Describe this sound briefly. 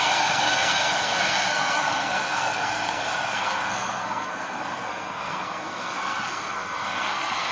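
Turbine engines and rotors of large-scale RC Bell JetRanger model helicopters in flight: a steady high turbine whine over a rushing rotor sound.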